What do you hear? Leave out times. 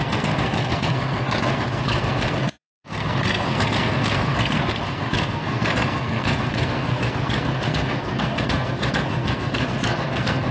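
1926 John Deere Model D tractor's two-cylinder horizontal engine running while the tractor drives slowly, a rapid, even run of exhaust pops.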